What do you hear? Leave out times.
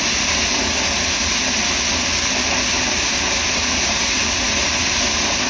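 Steady in-flight wind rush over a camera mounted outside below the wing, with a Sonex light aircraft's engine and propeller droning underneath at constant power.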